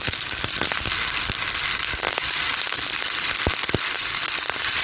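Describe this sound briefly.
Stick (shielded metal arc) welding on steel: the electrode's arc crackles and sizzles steadily, with occasional sharper pops.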